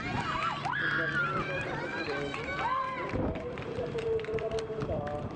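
Spectators at a track race shouting encouragement to the runners, "hashire, hashire" ("run, run"), several voices overlapping, with one voice holding a long call in the second half.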